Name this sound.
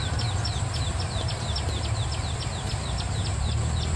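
bird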